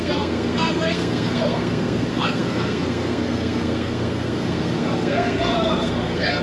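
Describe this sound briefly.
Steady, loud drone of a C-47 Dakota's twin radial engines, heard from inside the cabin with the jump door open.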